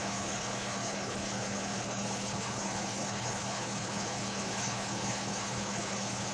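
Steady low electrical hum over an even hiss, unchanging throughout: the running noise of a kitchen appliance motor.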